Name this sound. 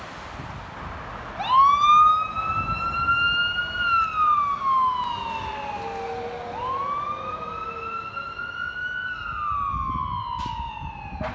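fire truck siren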